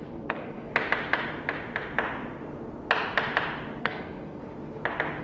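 Chalk striking and tapping on a blackboard as a diagram is drawn: about fourteen sharp, irregular taps, each followed by a short room echo.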